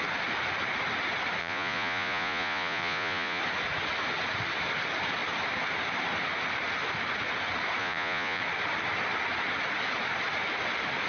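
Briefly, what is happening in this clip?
Heavy monsoon rain falling on a flooded lawn and paving: a loud, steady, dense hiss of the downpour.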